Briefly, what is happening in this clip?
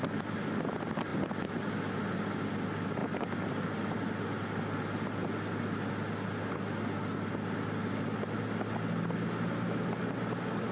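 Cessna 150's Continental O-200 four-cylinder engine and propeller droning steadily in the cabin, with wind noise, as the plane descends on approach to landing.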